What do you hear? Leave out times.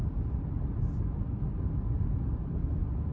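Steady low road rumble and tyre hiss inside the cabin of a 2019 Subaru driving on wet pavement on new snow tires.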